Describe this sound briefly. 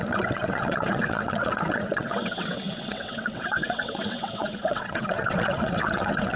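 Scuba regulator exhaust bubbles bubbling and crackling underwater, heard through a camera's underwater housing.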